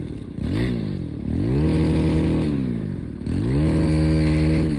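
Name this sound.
pole saw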